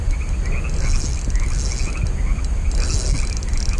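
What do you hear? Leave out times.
Night chorus of frogs and crickets at the water's edge.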